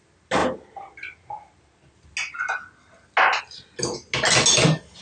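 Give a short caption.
Metal ladle and spoon clinking and scraping against pots and glass canning jars while hot sauce is ladled into the jars.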